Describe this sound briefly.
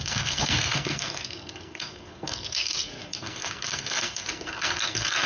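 Metal pizza cutter wheel rolling through a thin, crisp-baked pizza crust on parchment paper: rapid irregular crunching and crackling clicks.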